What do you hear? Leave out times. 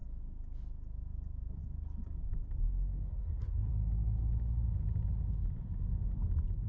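Car driving slowly through city streets, heard from inside the cabin.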